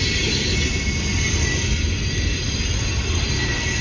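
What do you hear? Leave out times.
Loaded coal hopper cars rolling past at close range.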